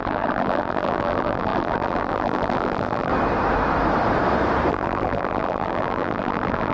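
Steady roar of the Cessna Citation Longitude's twin Honeywell HTF7700L turbofan engines, with a faint high whine in the middle.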